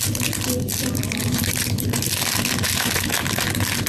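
Wax-paper wrapper of a football card pack being torn open and crinkled by hand: a dense, irregular run of crackles and rustles.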